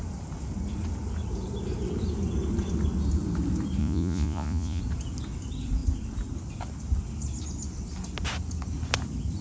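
Footsteps on asphalt, a scatter of light clicks and scuffs, over a steady low rumble.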